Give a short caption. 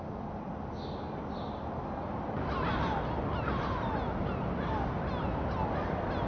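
Birds calling over a steady background rumble.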